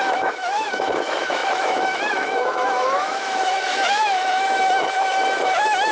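Ryobi 36V battery-powered lawn mower running while cutting grass, its electric motor and spinning blade giving a steady high whine whose pitch bobs briefly upward a few times.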